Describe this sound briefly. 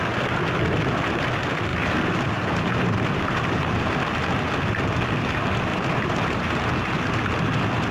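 Hailstones and heavy rain falling on concrete and hard surfaces: a steady, dense patter of countless small impacts.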